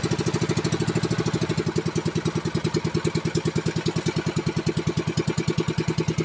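Small inboard engine of a motorized outrigger fishing boat (banca) running steadily under way, a fast, even putter.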